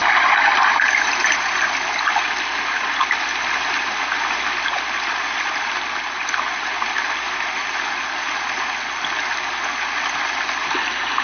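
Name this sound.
stream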